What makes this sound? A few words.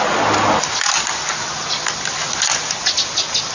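air rifle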